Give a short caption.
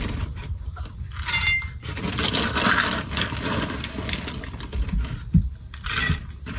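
Irregular rustling and light clicking from close handling, in uneven spurts with short pauses.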